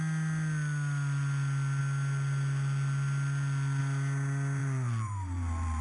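NTM Prop Drive 35-42A 1250Kv brushless motor spinning a Master Airscrew 10x7 three-blade pusher propeller, heard up close from the plane's onboard camera. Its pitch rises sharply as the throttle opens at the start, holds steady for about five seconds, then falls back as the throttle is eased near the end.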